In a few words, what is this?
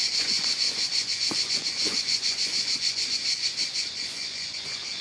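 insects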